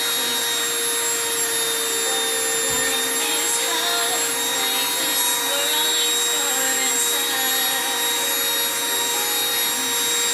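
Handheld rotary tool fitted with a diamond drill bit, its motor running at a steady high speed with an even whine while it drills a piece of sea glass.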